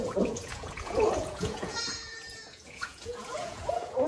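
Pet macaques giving soft, short calls, with one longer, higher call about two seconds in, over a faint trickle of water into a pool.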